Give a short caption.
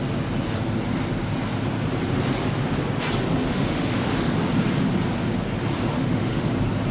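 Strong wind buffeting the microphone over choppy river water, with waves washing steadily.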